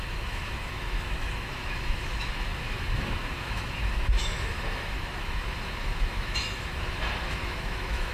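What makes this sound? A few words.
wind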